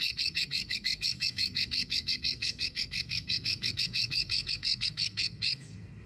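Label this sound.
prinia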